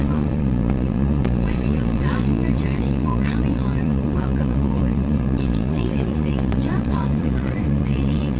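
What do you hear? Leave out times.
Airbus A320 jet engines and the aircraft rolling on the ground, heard from inside the passenger cabin: a loud, steady low rumble that holds the same level throughout.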